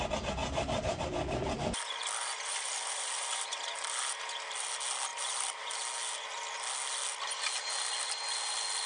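Daikon radish grated by hand on a plastic grater, a quiet rasping in repeated back-and-forth strokes.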